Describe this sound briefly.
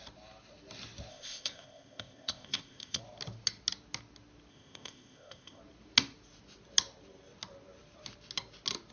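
Irregular sharp clicks and taps of a loom hook and fingers against the plastic pegs of a Rainbow Loom, as rubber bands are picked up and slipped back onto the pins.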